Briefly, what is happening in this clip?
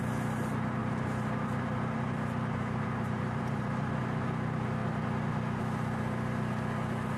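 Car engine idling steadily, heard from inside the open-top car.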